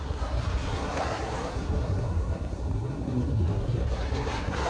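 Wind buffeting the microphone over choppy sea, with waves splashing; two louder washes of water come about a second in and near the end.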